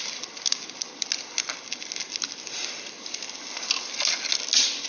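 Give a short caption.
Branches of a freshly cut sapling rustling and crunching.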